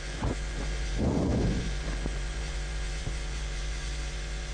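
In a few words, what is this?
hum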